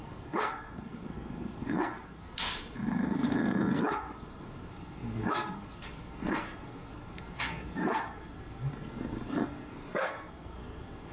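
Cavalier King Charles spaniel puppy giving short, sharp barks, about seven loud ones at irregular intervals with a few softer ones between, and a low growl about three seconds in.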